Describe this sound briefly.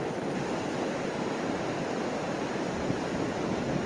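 Steady rushing roar of whitewater as the Mississippi River pours over the rock falls of the Chain of Rocks rapids.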